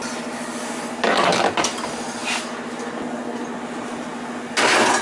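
Metal clattering as the oven door is opened and the oven rack and a lidded pot are handled: a cluster of clanks about a second in, then a louder rattle near the end. Under it runs the steady hum of a kitchen fan.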